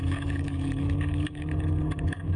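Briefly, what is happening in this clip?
Rally car engine running steadily under load, heard from inside the cabin, with tyre noise from the gravel track.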